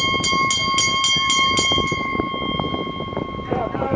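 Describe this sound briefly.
Spectators chattering at a racetrack rail.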